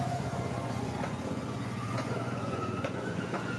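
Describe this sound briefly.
A steady mechanical rumble with a low hum runs under scattered sharp knocks.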